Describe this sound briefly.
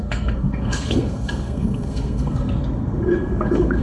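A person drinking soda from an aluminium can, with soft swallowing gulps.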